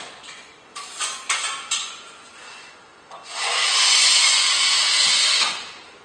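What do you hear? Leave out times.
Steel drywall trowel drawn along a wet, freshly coated flat joint in two long scraping strokes, tipping the joint compound smooth and taking out its air bubbles.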